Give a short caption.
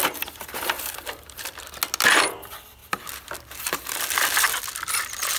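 A cardboard packing insert being torn open and a plastic bag of parts pulled out, with paper tearing, plastic crinkling and sharp clicks and snaps.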